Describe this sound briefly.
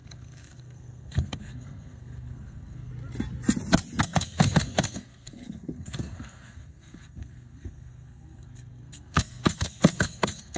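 Pneumatic coil roofing nailer firing into asphalt shingles.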